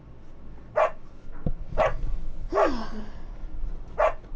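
Dog barking: four short, sharp barks spaced unevenly, about one a second.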